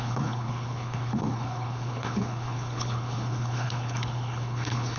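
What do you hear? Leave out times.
A chinchilla moving about in a plastic hideout makes a handful of sharp knocks and taps, irregularly spaced, over a steady low hum.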